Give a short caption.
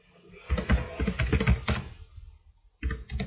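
Computer keyboard typing, in five quick runs of keystrokes with short pauses between words.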